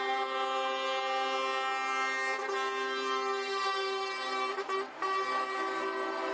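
Truck air horns sounding a loud, steady multi-note chord, broken off briefly about five seconds in and then sounded again.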